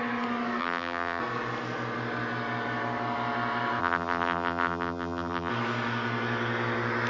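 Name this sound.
scooter engine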